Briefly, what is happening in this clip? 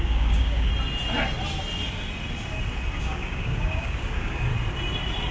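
Busy roadside traffic ambience.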